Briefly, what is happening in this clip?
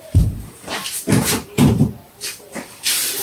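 Handling noise as a Swiffer mop is taken down.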